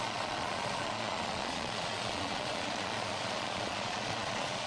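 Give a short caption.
Hitachi EX1900 mining shovel at work digging and lifting, its diesel engine running with a steady, unbroken drone and a low hum under a broad mechanical rush.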